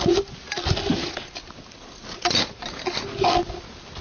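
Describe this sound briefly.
Irregular crunching and rustling.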